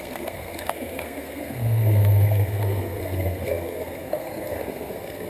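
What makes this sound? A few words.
scuba regulator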